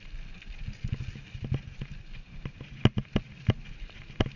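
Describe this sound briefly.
Mountain bike ridden fast over rough ground at night, heard close up from the bike: dense, irregular rattling and knocking of the frame and fittings over bumps, over a steady rumble of tyres and wind.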